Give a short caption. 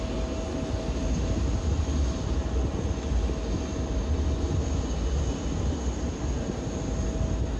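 Jet aircraft engines running steadily: a constant whine over a low rumble, holding the same pitch throughout.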